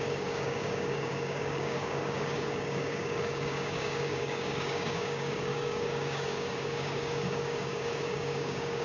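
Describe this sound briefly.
Steady drone of a motor-driven blower running at a constant pitch.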